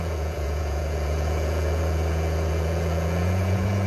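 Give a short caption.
Crawler tractor's diesel engine running hard as the dozer blade pushes earth, stumps and roots.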